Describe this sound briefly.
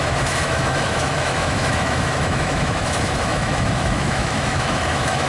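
John Deere 8245R tractor engine running steadily under load while towing a Grimme SE 150-60 twin-row potato harvester, with the harvester's driven webs and elevators running. It is a constant, even drone with a steady hum and no changes in pitch.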